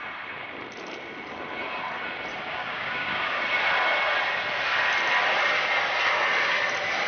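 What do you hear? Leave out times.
Jet airliner engines at takeoff power.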